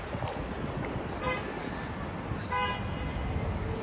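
Two short vehicle-horn toots just over a second apart, the second louder, over a steady rumble of street traffic.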